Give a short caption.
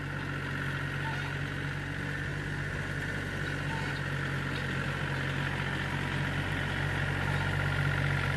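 Small farm tractor's engine running steadily as it drives up.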